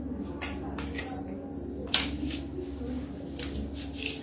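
A wooden L-square ruler being slid and set down on a paper pattern sheet, making scattered light taps and clicks, the sharpest about two seconds in, with paper rustle and pen strokes as a straight line is drawn. A steady low hum runs underneath.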